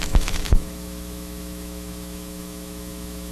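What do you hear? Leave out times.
Two sharp clicks.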